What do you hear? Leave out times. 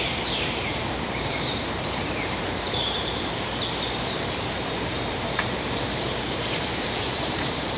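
Woodland ambience: small songbirds chirping and singing on and off over a steady background hiss.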